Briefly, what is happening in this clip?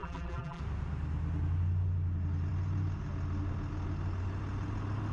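Fish-stocking truck's engine idling steadily.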